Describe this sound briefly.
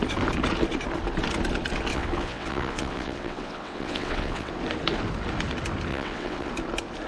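Mountain bike being ridden along a muddy dirt track: steady tyre noise with many small clicks and rattles from the bike, over a low rumble.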